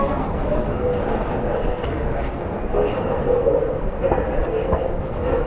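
Railway platform ambience: footsteps on stone paving and the murmur of other travellers' voices over a steady hum.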